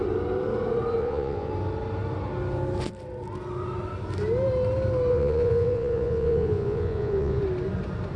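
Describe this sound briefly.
Spinning balloon ride in motion, heard from a gondola: wind rumbling over the phone microphone under a steady drone, with wavering tones that glide up and down over it.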